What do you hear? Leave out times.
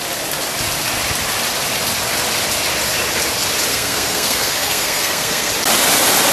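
Heavy monsoon downpour, a steady hiss of rain falling on paving and street.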